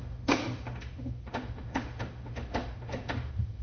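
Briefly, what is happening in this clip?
Front-panel buttons of a Pioneer CT-1280WR dual cassette deck being pressed one after another, giving an irregular run of sharp plastic clicks and clacks.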